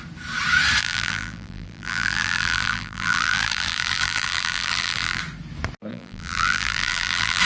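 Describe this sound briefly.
Small DC gear motors of a four-motor Arduino robot car whirring in about five separate bursts as it is driven and stopped. Each burst carries a faint high whine that bends upward as the motors spin up.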